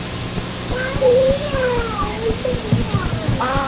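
Voices in a drawn-out, wavering exchange, with an "oh" about a second in and more voice near the end, their pitch warbling and sliding because the worn VHS tape is playing off track. A steady low hum and tape hiss run underneath.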